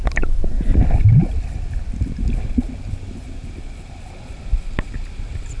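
Underwater sound picked up by a freediver's camera housing: a low, uneven rumble of water moving past it, with scattered knocks and clicks of handled gear. There is one sharp click a little past halfway.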